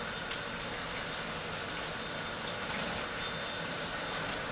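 Shower running: a steady spray of water falling and splashing in a shower stall.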